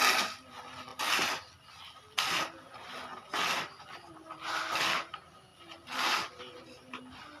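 Granular fertilizer being scooped off a plastic tarp and tipped back onto a heap. It makes a short hissing rush of pouring, scraping granules about once a second, six times, and dies down in the last couple of seconds.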